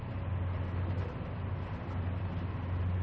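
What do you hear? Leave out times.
Passenger train running at speed, heard from inside the carriage: a steady low rumble with a strong hum under it.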